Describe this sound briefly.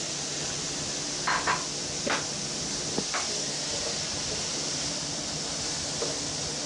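Chopped chayote and carrots sautéing in a skillet, giving a steady sizzle, with a few short clinks and knocks of a utensil against the pan and the dishes beside it.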